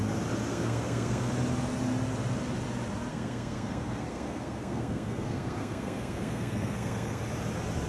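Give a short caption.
Fire engine pulling away through street traffic: its engine runs amid the traffic noise.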